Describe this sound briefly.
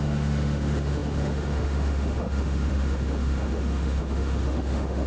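Truck engine running steadily under way, heard from inside the moving vehicle with road and wind noise.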